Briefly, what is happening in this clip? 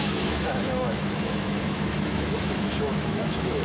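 Freight train of open-top hopper cars rolling past close by, a steady rumble of wheels on rail.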